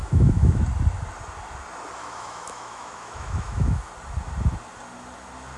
Soundscapes > Nature
Wind on top of Mt. Marseilleveyre
Wind in Calanques National Park, top of Mt. Marseilleveyre.